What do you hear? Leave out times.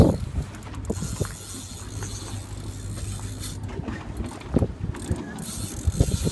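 A fishing reel being wound in spells, with a mechanical whirring and clicking, as the rod is pumped against a large hooked fish. Knocks from the rod and gear come throughout.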